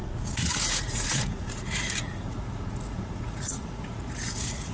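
Paper wrapper and fries packet rustling and crinkling as they are handled, with two sharp crackles in the first second and a half and lighter rustling after.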